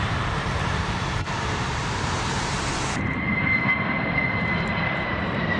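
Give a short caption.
Jet airliner engines in three edited clips. First an Airbus A310 freighter on its takeoff roll with the engines at high power.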